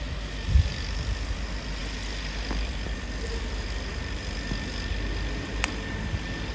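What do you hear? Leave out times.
John Deere 318 garden tractor running at a distance with its front snowblower throwing snow: a steady engine drone with a faint whine on top.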